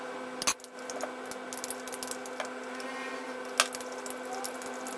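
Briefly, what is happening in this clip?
Metal teaspoon stirring a thick paste in a small glass bowl, with scattered clinks of spoon on glass and a few louder knocks, over a steady hum of held tones.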